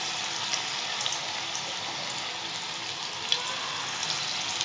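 Hot oil sizzling steadily in a frying pan around small fritters of semolina batter, with scattered light pops and crackles.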